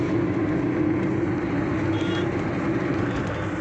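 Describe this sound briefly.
Steady drone of road traffic and the car's own engine and tyres, heard from inside a moving car.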